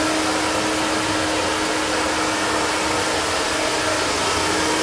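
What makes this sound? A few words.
blower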